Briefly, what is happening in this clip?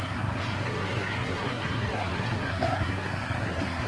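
Double-stack intermodal train's well cars rolling past, a steady low rumble of steel wheels on rail.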